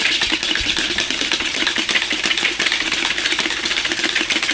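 KastKing Kodiak 5000 spinning reel cranked quickly to load braided line onto its spool: a steady whir of the gears with very fast, even clicking.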